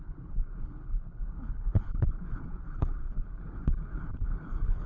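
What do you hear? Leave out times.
Heavy wind rumble buffeting a helmet camera's microphone as a Thoroughbred horse is ridden fast over a grass track, with irregular thuds of hoofbeats through it.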